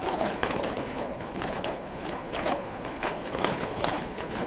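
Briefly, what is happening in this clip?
Outdoor background noise, a steady low rumbling hiss, with many faint clicks and taps scattered throughout.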